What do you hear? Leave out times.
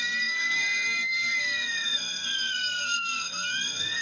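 Fire alarm siren wailing in a repeating cycle.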